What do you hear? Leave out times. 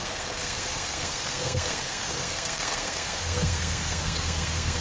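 Homemade irrigation sprinklers spraying, a steady rain-like hiss of water falling on the crop.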